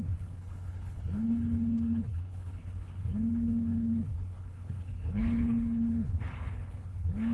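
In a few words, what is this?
beeping tone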